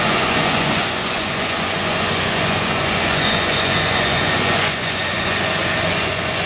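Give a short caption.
New Holland CR920 combine harvester running close by while cutting wheat: a steady, loud drone of its engine and threshing machinery.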